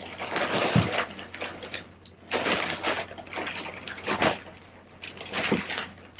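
Plastic wrap rustling and crinkling in irregular bursts, as a cat plays in a plastic bag and the parcel is handled.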